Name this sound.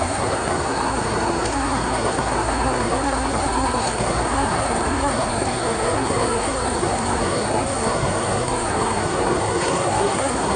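train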